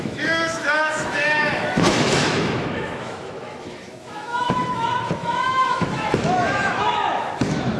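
Wrestlers' bodies hitting a wrestling ring mat: a few thuds, the heaviest about two seconds in, amid shouting voices.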